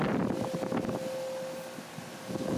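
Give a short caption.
York Latitude heat pump outdoor unit running in heat mode, a steady hum under the cold air blowing up from its top fan.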